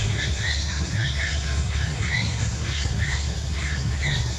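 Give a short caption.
Outdoor ambience: a steady low hum.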